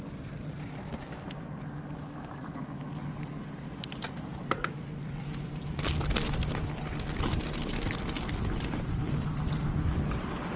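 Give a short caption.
Mountain bike ride heard from the bike.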